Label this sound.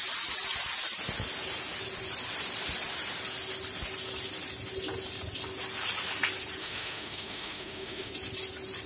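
frying food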